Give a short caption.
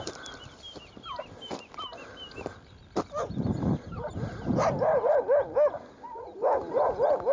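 Hare-hunting dogs giving tongue in the scrub, barking and yelping in short bursts while working a hare's scent.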